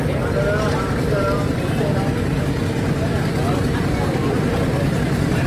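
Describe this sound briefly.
Meter-gauge passenger train pulling away and picking up speed, heard from a coach window: the YDM4 diesel locomotive's engine working under acceleration ahead, mixed with the steady running rumble of the coaches.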